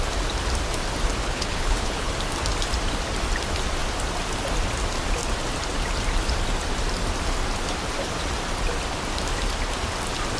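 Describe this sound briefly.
Steady rain falling.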